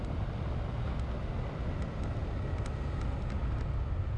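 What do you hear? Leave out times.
Motorcycle riding along the road: a steady engine hum under wind and road noise on the camera's microphone.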